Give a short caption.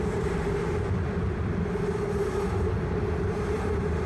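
Toronto subway train, a Toronto Rocket car, running between stations, heard from inside the car: a steady, loud rumble of wheels on track.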